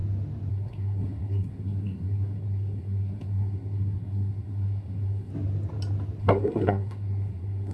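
Wine poured from a small glass bottle into a glass, with faint trickling, over a steady low hum. About six and a half seconds in there is a brief louder clatter of glass.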